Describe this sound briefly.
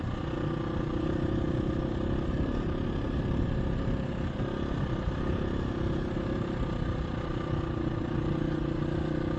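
KTM 350 EXC-F single-cylinder four-stroke dirt bike being ridden, its engine note holding steady and dipping briefly a few times.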